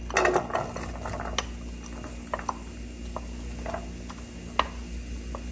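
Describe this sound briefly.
Chopped onions pushed from a bowl into a nonstick skillet with a wooden spoon.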